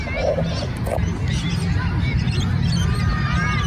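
Short chirping bird calls over a steady low wind rumble on the microphone, with one sharp thump about a second in.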